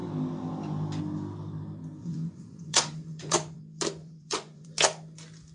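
Fingers pressing and poking into a glossy slime, making a series of sharp clicking pops about twice a second, starting partway through. Before the pops, a steady low hum sits underneath.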